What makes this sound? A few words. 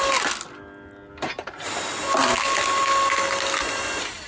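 log splitter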